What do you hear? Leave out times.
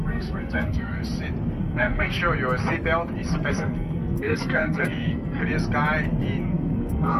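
Steady low rumble of a jet airliner's cabin in flight.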